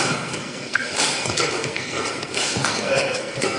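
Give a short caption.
Badminton rackets striking the shuttlecock in a singles rally.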